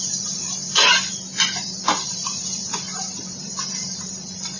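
Metal spatula clicking and scraping against a nonstick tawa as an oiled paratha is pressed and pushed around to crisp it: a few sharp taps, the loudest about a second in, over a faint steady sizzle.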